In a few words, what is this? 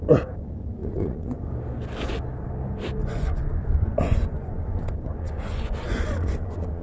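breathing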